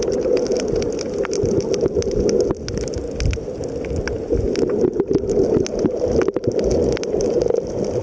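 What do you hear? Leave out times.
Muffled sound of water heard through a submerged camera: a steady churning rumble with frequent small clicks and crackles.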